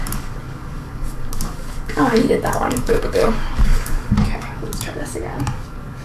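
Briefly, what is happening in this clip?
Computer keyboard being typed on in irregular bursts of clicks, with pauses between.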